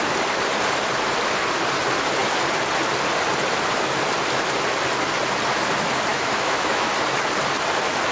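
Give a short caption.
Steady rushing of a nearby stream, an even water noise without breaks.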